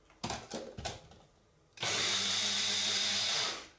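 Small personal bullet-style blender: a few plastic knocks as the cup is set onto its motor base, then the motor runs for about a second and a half with a steady whirring hum, blending soaked oats and water into oat cream, and winds down.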